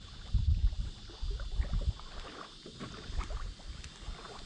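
Kayak moving on the water: small splashes and water lapping at the hull, with irregular low rumbles.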